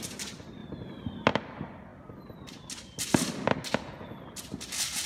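Fireworks going off: a string of sharp bangs and crackling bursts, the loudest a bang a little under one and a half seconds in and another in the middle, with a couple of faint falling whistles.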